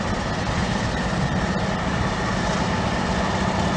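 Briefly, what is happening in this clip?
Diesel locomotive engine running with a steady low, pulsing drone as the locomotive approaches slowly, growing slightly louder.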